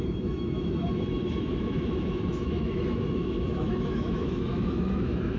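Oslo metro MX3000 train heard from inside the carriage as it pulls away from a station: a steady low rumble of wheels and running gear with a faint motor whine rising slowly in pitch as it speeds up.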